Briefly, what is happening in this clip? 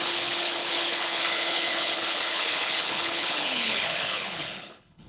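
A small electric power tool runs with a steady whine at constant speed while she finishes off a part.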